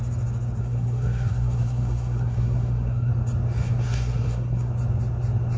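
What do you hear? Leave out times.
Graphite pencil shading on drawing paper, scratching in short back-and-forth strokes.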